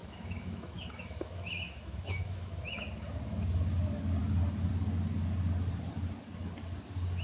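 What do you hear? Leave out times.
Outdoor insect sounds.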